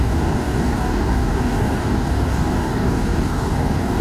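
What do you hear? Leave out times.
Tractor-driven combine harvester working: the Swaraj tractor's diesel engine and the threshing machinery run steadily under load, a constant low hum with one steady tone, while threshed wheat grain streams out of the unloading spout.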